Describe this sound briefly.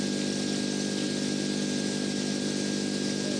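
Steady electrical hum and hiss from a live wildlife camera's audio feed, with a constant faint high whine.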